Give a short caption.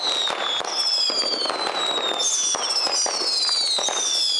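Schuurmans Thunder Excellent firework cake firing off its shots.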